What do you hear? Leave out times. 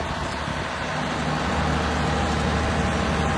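Farm tractor engine running steadily.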